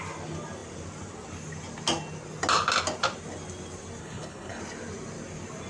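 A steel spoon stirring in a stainless steel pot of simmering milk and clinking against the metal: one knock about two seconds in, then a quick run of clinks about a second later.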